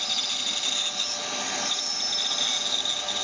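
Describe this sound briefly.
Band saw running and cutting through a thick block of wood, a steady machine sound with the blade's hiss through the wood.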